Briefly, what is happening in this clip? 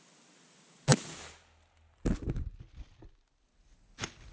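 A 30-06 rifle shot striking ballistic gel blocks.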